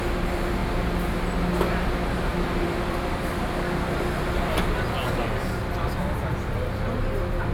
Tamsui-Xinyi Line, Taipei City - in the train
inside the MRT Train, Sony PCM D50 + Soundman OKM II